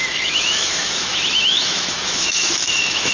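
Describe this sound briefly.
Water dripping off a crayfish lift net as it is hauled out of a stream.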